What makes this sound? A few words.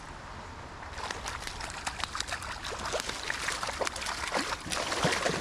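fish splash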